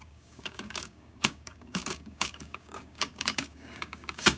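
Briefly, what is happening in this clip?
Irregular plastic clicks, taps and knocks from handling an Epson XP-8500 photo printer, its paper tray being slid in and pulled back out.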